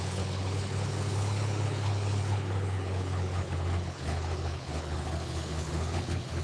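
Pro Stock pulling tractor's turbocharged diesel engine running loud with a steady low drone, which drops a little in pitch about three and a half seconds in.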